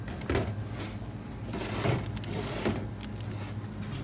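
A steady low hum with three short knocks or rustles, about half a second, two seconds and three seconds in; the one at two seconds is the loudest.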